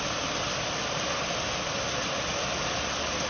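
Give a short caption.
Steady rush of water spilling over rocks in a small cascade, with a low rumble coming and going underneath.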